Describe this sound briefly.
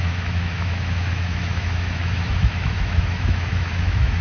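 Steady rain-like hiss of a pond spray fountain, with a low steady hum underneath.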